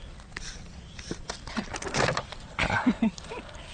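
Plastic water bottle handled and its screw cap twisted open, giving light clicks and crackles. About halfway through comes a short, loud vocal exclamation, followed by a few brief low voice sounds.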